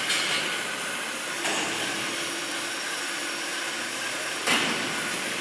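CNC oxy-fuel flame-cutting machine running, with a steady hiss from the lit cutting torch. A low hum comes in about one and a half seconds in, and there is a sudden loud pop about four and a half seconds in.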